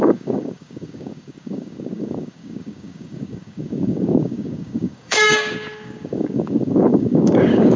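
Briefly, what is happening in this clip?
Gusty wind buffeting the microphone.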